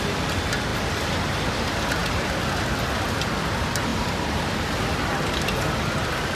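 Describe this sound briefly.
Steady rain falling, with scattered sharp ticks of drops hitting a surface close by.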